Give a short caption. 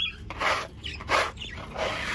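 A flock of budgerigars chattering and squawking in irregular short bursts.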